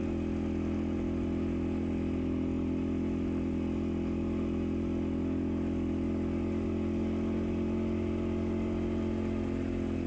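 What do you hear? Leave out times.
Dirt bike engine running at a steady, moderate speed while riding.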